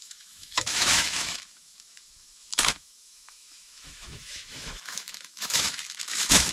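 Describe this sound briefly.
Plastic grocery bags and packaging crinkling and rustling in a series of irregular bursts as food items are handled and set down.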